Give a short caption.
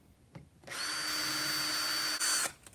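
Cordless drill running.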